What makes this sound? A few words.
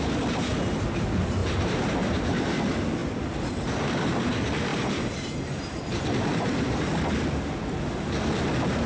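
freight train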